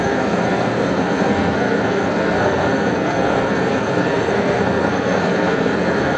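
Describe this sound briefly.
Ship's engine-room machinery running.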